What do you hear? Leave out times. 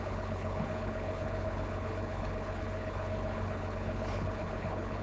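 Diesel engine of a large mobile crane running steadily, a constant whine over a low hum.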